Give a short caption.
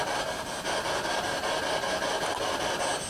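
Spirit box static: a steady hiss of radio noise as the device sweeps.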